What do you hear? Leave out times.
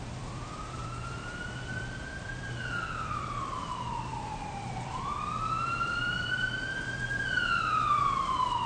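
Emergency vehicle siren.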